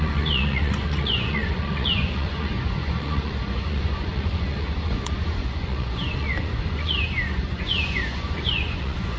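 A bird singing two runs of four repeated, clear downward-sliding whistles, each followed by a lower slur, with a pause of about four seconds between the runs. A steady low rumble lies under it, with one sharp click near the middle.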